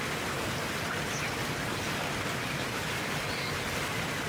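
Steady hiss of outdoor background noise, with a few faint ticks.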